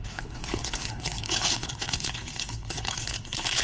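Foil wrapper of a Panini Prizm football card pack crinkling and crackling in the hands as it is picked up and worked at to tear it open. The crinkling grows louder near the end.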